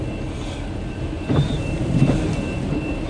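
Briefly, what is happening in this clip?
Empty autorack cars of a CSX freight train rolling steadily past a grade crossing, heard from inside a car.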